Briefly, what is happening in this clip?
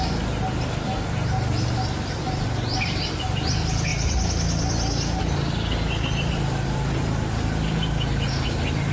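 Forest ambience.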